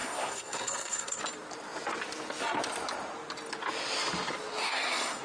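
Clothing and gear rustling, with scattered small clicks and clinks, as people move and climb at a rooftop railing, over a steady background hum of city traffic.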